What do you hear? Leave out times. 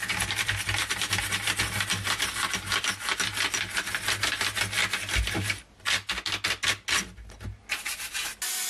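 Stiff-bristled brush scrubbing dirt and crust off the Amiga A600's plastic case in quick, rapid strokes, with scattered clicks and knocks of handled parts in between.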